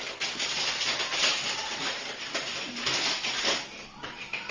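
Plastic biscuit packet crinkling and rustling as it is handled, a dense crackle that dies away about four seconds in.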